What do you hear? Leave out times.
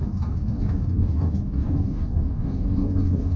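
Hiroshima Electric Railway type 1000 tram running along street track, heard from inside the cab area: a steady low rumble of motors and wheels on rail with scattered clicks and rattles.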